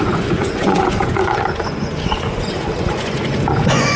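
Water streaming, spraying and dripping off a cast net as it is shaken out to dump a load of greenback baitfish. Near the end there is a short, high, falling call.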